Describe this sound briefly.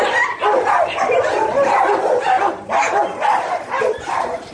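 Several dogs barking continuously, their barks overlapping with hardly a pause.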